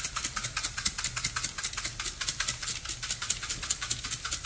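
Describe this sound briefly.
Shaker of crushed red pepper shaken in quick, steady strokes: a continuous fast rattle of flakes against the container, over a low steady hum.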